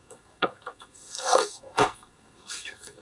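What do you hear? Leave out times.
Fiskars paper trimmer cutting paper board into cards: short scraping strokes of the cutting head sliding along its rail, with scattered sharp clicks and taps as the trimmer and cut pieces are handled.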